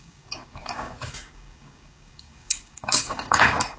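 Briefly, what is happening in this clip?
Faber-Castell Polychromos coloured pencil hatching on paper.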